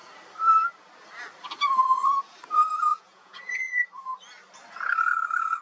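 Juvenile pied butcherbird singing: a string of short whistled notes, each under half a second and at slightly different pitches, with a longer, rougher note near the end.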